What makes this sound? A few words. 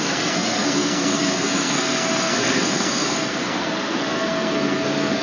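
steam locomotive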